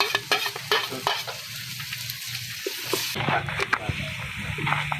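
Chopped shallots and green and red chillies sizzling in melted butter in a steel wok, a steady frying hiss. A metal ladle stirs them, with frequent small scrapes and taps against the wok.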